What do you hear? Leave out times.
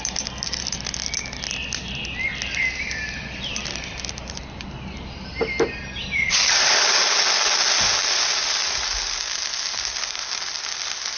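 Scattered sharp crackles and pops.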